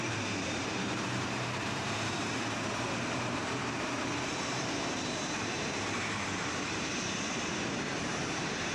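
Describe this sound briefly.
Boeing 737 jet engines running at idle during pushback: a steady, loud noise with a thin high whine.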